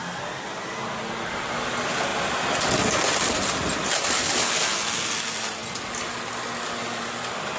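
Shark Lift-Away upright vacuum cleaner running on carpet, with a burst of clattering and rattling about three seconds in as it sucks up a pile of small hard debris.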